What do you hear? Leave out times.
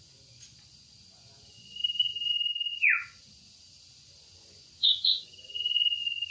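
Male common iora (cipoh) calling.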